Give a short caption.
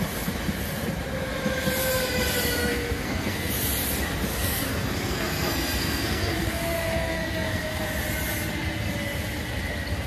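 Electric multiple-unit trains passing along the platform, mostly a Class 458 Juniper unit, with its wheels squealing in shifting high-pitched tones on the rails.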